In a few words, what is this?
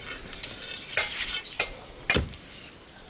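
chopping wood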